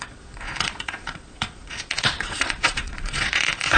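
Small screwdriver prying at the plastic snap clip on an RS41 radiosonde's casing: scattered scraping and small clicks, with one sharp snap just before the end as the clip comes out.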